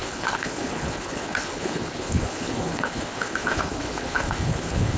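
Steel spoon stirring gram-flour batter in a plastic bowl: scattered light clicks and taps of the spoon against the bowl.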